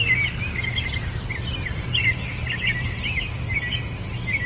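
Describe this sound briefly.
Dense chorus of small songbirds chirping and twittering without pause, over a steady low hum.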